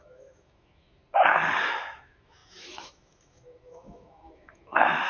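A man's forceful bursts of breath, twice about three and a half seconds apart, each sudden and dying away within a second, with a quicker, fainter breath after the first.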